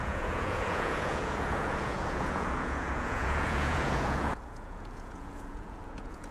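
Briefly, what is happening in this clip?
Road traffic noise at a city junction.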